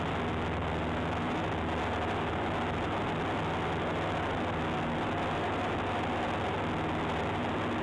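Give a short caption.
Cessna 172 Skyhawk's piston engine and propeller at takeoff power through the takeoff roll and lift-off: a loud, steady drone heard inside the cockpit.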